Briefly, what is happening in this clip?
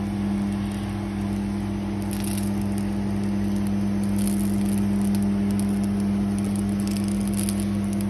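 Capsicum strips sizzling faintly with scattered crackles in a ridged grill pan, under a louder steady low hum.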